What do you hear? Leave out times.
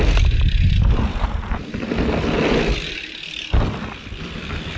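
Mountain bike riding on a dirt trail.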